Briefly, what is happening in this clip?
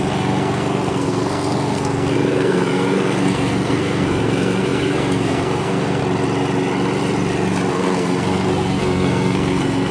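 Walk-behind rotary lawn mower's small petrol engine running steadily at an even pitch while the mower is pushed across grass.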